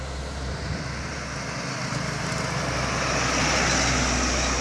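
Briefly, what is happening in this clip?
Mitsubishi tanker truck passing close by: its diesel engine hums steadily low and its tyres hiss on the asphalt.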